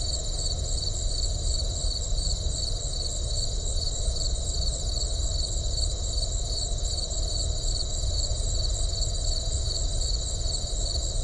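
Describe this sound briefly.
Dawn field recording of open grassland: a steady, high-pitched chorus of trilling insects, with a constant low rumble underneath.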